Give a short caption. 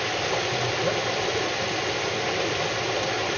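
Steady hiss of a river running over stones.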